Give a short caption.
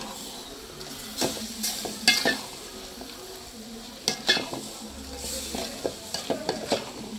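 A long perforated steel ladle stirs raw chicken pieces through a thick masala in an aluminium pot.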